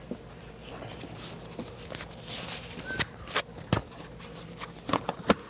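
Hands fitting a plastic interior trim piece beside a car's rear seat: scattered clicks and knocks, the loudest about three and a half seconds in, over a steady low hum.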